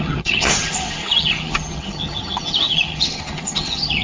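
Small birds chirping in short, quick-wiggling calls, faint, with one sharp click about half a second in.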